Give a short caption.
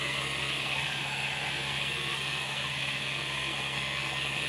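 Yanmar three-cylinder diesel engine running steadily, driving a water pump that has been primed and is pumping water for irrigation.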